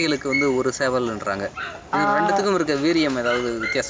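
Kadaknath chickens calling in their pen: a run of short calls, then one long drawn call from about two seconds in.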